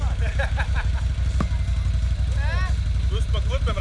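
Quad (ATV) engine idling with a steady low rumble.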